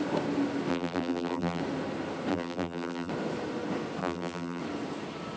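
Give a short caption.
Toyama Chiho Railway 17480 series (ex-Tokyu 8590) electric train running, heard from aboard: a steady rumble with wheels clicking over rail joints.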